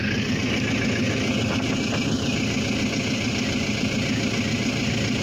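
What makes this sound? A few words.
truck engine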